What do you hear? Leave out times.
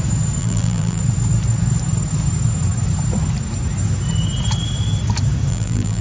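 Outdoor background sound: a steady low rumble with a thin high whine held throughout.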